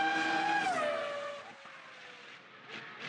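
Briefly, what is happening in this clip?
Race-car engines heard in three separate clips. First a Porsche 911 GT3 Cup car drives past at speed.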